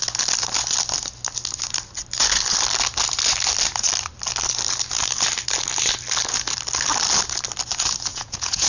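Foil wrapper of a 2013 Panini Prestige football card pack being torn open and crinkled by hand, a dense crackling that fades out near the end.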